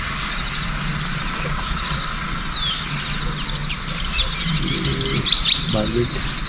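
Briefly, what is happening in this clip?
Several wild birds calling in the trees.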